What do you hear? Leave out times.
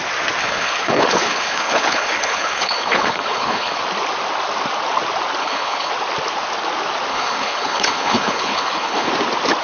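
Shallow stream running steadily over a pebble bed.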